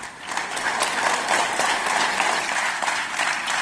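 An audience applauding, many hands clapping together. It rises from silence over the first half second and then holds steady.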